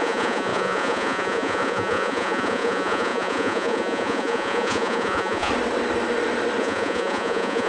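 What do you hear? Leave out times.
Countertop blender running an automatic smoothie cycle on a thick protein shake thinned with extra almond milk. The motor starts at a lower speed.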